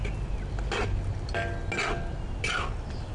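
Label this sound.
spatula and wok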